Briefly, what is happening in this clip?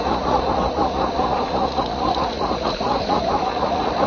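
Mountain bike rolling fast over a dirt trail: a steady rumble and rattle of tyres and frame mixed with wind on the camera.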